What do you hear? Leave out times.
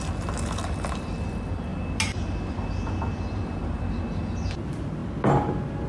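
Soup bubbling in a small saucepan, with a few light clicks.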